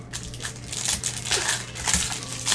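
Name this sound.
card pack wrapper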